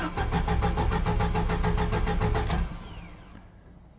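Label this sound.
car engine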